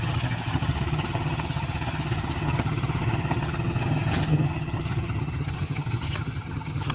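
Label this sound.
truck engine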